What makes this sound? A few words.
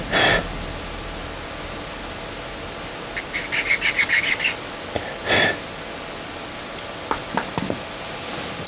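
sanding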